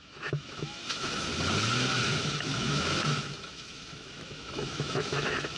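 Suzuki Escudo engine revving while its wheels spin and churn in mud and slush, loudest about a second to three seconds in, then dropping back. A short loud rustle near the end.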